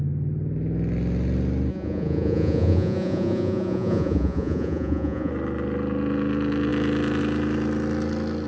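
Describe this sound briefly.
2011 GMC Sierra's 5.3-litre V8 through long-tube headers, no catalytic converters and a Magnaflow muffler, accelerating hard.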